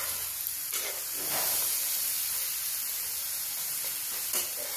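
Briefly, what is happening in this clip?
Onion and green capsicum frying in a kadai, sizzling.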